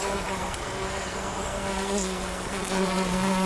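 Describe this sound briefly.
A fly buzzing in flight.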